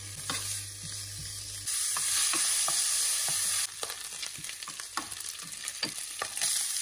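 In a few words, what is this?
frying food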